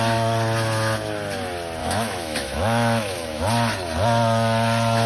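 Small petrol engine of a handheld power tool running at high revs. In the second half it drops back and revs up again about three times.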